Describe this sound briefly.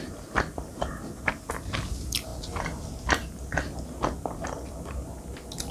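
A person chewing food close to the microphone: an uneven run of small crisp clicks and soft crunches from the mouth.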